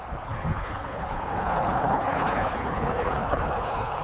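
A car passing on the road, its tyre and engine noise swelling to a peak about two seconds in and then fading.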